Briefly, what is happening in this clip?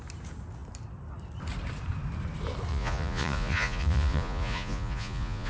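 A pole-mounted slingshot launching a throw ball.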